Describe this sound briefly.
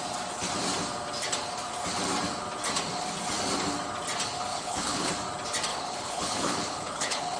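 Automatic wire mesh welding machine running: a steady hum with repeated metallic clicks and clinks from its welding and feed mechanism.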